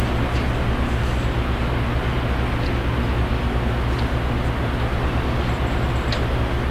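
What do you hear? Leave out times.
Ferry underway.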